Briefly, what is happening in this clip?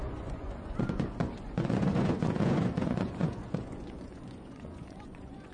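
Fireworks going off.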